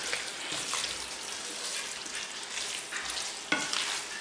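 Radiatori pasta and sausage pieces in a creamy tomato sauce sizzling gently in a frying pan while being stirred and turned with a spatula, with soft scraping and clicks and one sharp tap near the end.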